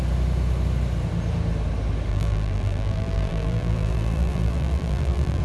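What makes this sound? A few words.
bus engine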